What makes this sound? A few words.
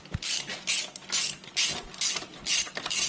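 ratchet wrench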